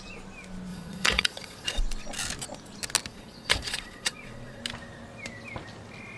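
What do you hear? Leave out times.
Meat cleaver chopping minced meat on a wooden stump block.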